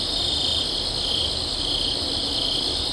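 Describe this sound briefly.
A night chorus of insects: steady, high, cricket-like chirping with a regular pulse. No owl calls stand out.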